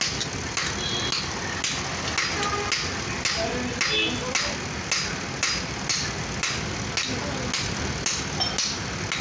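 Blacksmith's hand hammer striking iron on a low anvil in a steady rhythm, about two ringing metallic blows a second, around eighteen in all.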